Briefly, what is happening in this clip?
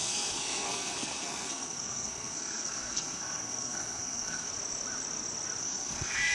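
Steady high-pitched insect chorus.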